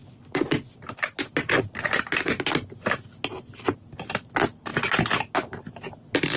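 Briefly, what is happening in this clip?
Plastic makeup compacts, jars and sticks clacking as they are picked up and set down on a wood-look floor: a run of irregular sharp clicks and knocks.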